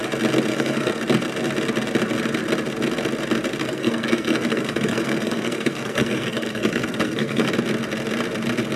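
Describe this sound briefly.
Water boiling in the Bodum Pebo vacuum coffee maker: a steady bubbling rumble as steam pressure from the heated lower glass bowl pushes water up through the siphon tube into the upper bowl, where it steeps with the coffee grounds.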